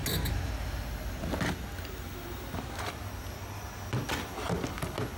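IAI RCP2 rod-type electric actuator's stepper motor running with a low hum, which stops about a second in with a sharp click. A quick run of sharp clicks and knocks follows near the end.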